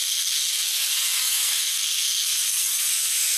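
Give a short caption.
Electric angle grinder running under load as it grinds back the edges of a rectangular vent opening cut in a shed wall, its motor pitch wavering as the disc bites.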